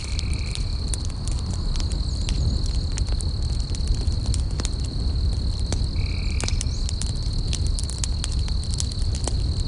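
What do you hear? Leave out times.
Burning logs in a campfire crackling and popping, with frequent sharp snaps over a low steady rumble.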